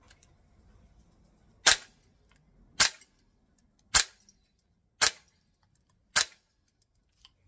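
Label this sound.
airsoft rifle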